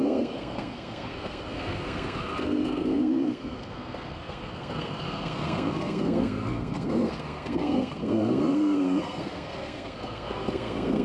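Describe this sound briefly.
Off-road race vehicle's engine revving hard in repeated bursts.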